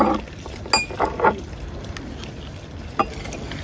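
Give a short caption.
Kitchen utensils and dishes clinking and tapping in irregular, scattered strikes, with a few louder knocks.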